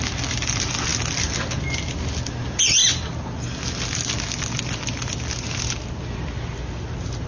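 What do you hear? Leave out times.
Rustling, scratching and scrabbling as sphynx kittens tussle on shaggy rugs and a cardboard cat house.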